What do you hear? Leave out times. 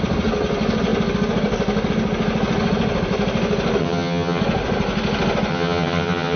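Small engine of a mini tractor styled as a Massey Ferguson 360, running steadily as it pulls a loaded trailer over rough dirt.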